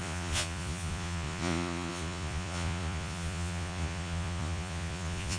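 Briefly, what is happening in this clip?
Steady low hum and hiss of running machinery in a car repair shop, with a few light clicks and a soft knock.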